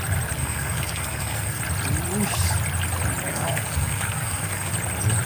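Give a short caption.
Low, fluttering rumble of wind on the microphone in open air.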